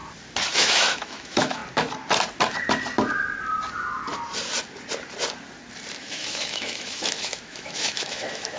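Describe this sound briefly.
Crinkling and rustling of a woven plastic sack of soil being handled, an irregular crackle of many small clicks.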